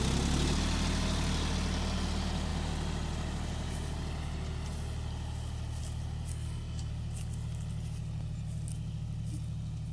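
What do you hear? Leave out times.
John Deere 5050 D tractor's three-cylinder diesel engine working under load as it drags a loaded trolley through wet paddy-field mud.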